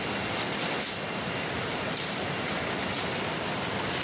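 Steady rushing outdoor noise with a thin, steady high-pitched whine above it and a few faint ticks about once a second.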